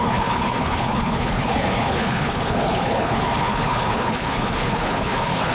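Steady background room noise: a low rumble with a hiss above it and no distinct event.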